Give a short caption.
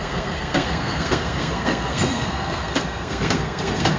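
Norfolk Southern diesel-electric locomotives passing slowly, their engines a loud low drone, with thin high-pitched wheel squeal slowly rising and falling above it. In the last part the drone eases and wheels click sharply over rail joints.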